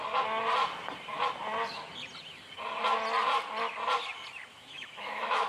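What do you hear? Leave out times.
A great hornbill pair calling in unison.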